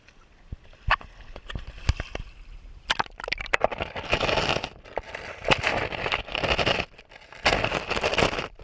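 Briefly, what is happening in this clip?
Water splashing and sloshing in a shallow creek.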